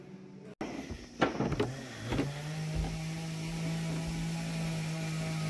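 A few sharp knocks, then a steady electric motor hum that settles in about two and a half seconds in.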